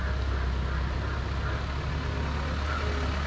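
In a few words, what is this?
truck engine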